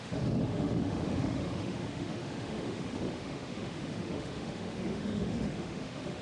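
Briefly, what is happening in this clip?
Thunder from a cloud-to-ground lightning strike.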